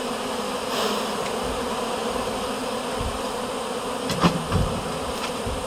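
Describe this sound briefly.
Honeybee colony buzzing steadily from an opened hive, a constant hum.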